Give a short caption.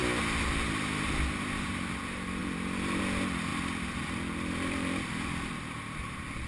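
Pitbike engine running as the bike rides along a dirt track.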